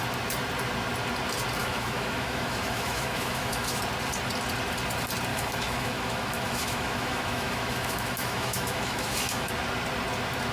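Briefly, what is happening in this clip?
Soaked glass noodles being lifted and pulled apart by hand and tongs in a pan of water: soft wet squishing and dripping with scattered light clicks, over a steady background hum.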